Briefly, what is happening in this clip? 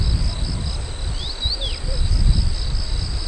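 Insects trilling steadily, a fast pulsing chirr.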